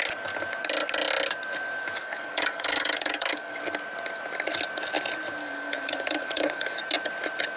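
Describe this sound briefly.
Hand sanding of cypress with a folded sheet of sandpaper, a steady rubbing.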